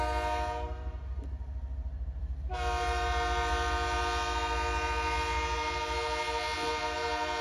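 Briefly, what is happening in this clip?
CN GE "GEVO" diesel locomotives sounding their multi-chime horn in a string of long blasts with short ones between, ending in the long-long-short-long grade-crossing pattern. The diesel engines rumble low and steady beneath the horn.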